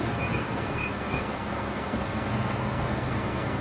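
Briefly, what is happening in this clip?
Emergency vehicle siren, first rising and falling slowly.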